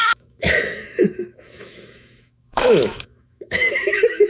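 A man laughing and making short wordless vocal sounds, with one quick cry falling in pitch about three seconds in. Just after the start, the tail of a louder, noisy sound cuts off abruptly.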